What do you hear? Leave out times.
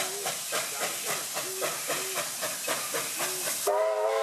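NSW AD60-class Beyer-Garratt steam locomotive 6029 working a passenger train.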